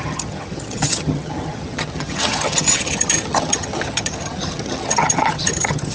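Metal costume jewellery being handled: a gold-tone chain bracelet with coin charms and other pieces clinking and jingling in a run of light, quick chinks, thickest in the second half.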